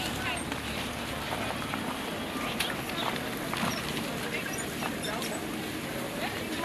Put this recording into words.
Recorded in winter during the saturdays regular market. Vendors, seagulls, cars, snow, plastic bags